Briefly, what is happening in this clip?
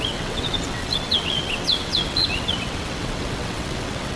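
A songbird singing two phrases of quick, high chirping notes.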